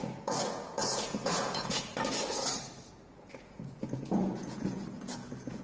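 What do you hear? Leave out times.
Small steel trowel scraping over fresh cement paste in a Vicat mould, levelling off the top: a run of short rasping strokes.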